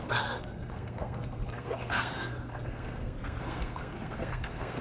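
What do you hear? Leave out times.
Steady rush of river water below a hydroelectric dam, with a low steady hum and wind on the microphone.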